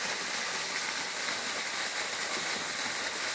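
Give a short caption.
Waterfall pouring down a rock face and splashing into a shallow pool: a steady rush of falling water.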